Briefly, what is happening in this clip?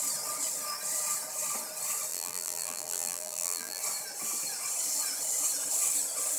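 Electric-screwdriver motors cranking Addi Express knitting machines, running loud and steady with a high-pitched whine over the machines' mechanism.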